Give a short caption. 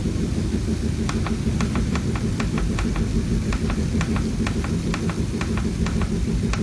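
Irregular light ticking and crackling from a stainless steel pan of salmon and vegetables as it heats, over a steady low hum.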